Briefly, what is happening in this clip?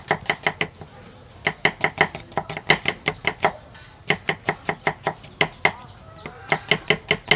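Knife chopping shallots on a thick round wooden chopping board.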